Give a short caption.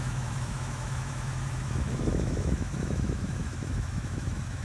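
Chevrolet El Camino engine idling steadily with the hood open.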